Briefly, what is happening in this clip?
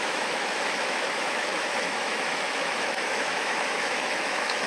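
Shallow mountain stream rushing steadily over stones and gravel riffles.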